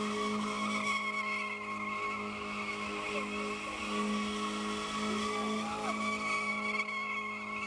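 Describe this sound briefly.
BMW E30 coupe doing a burnout in donuts: the engine is held at steady revs while the spinning rear tyres screech continuously.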